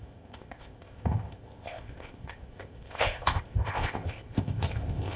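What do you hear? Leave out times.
Clear blue slime being poked, pressed and squeezed by hand, giving a string of sharp wet pops and clicks.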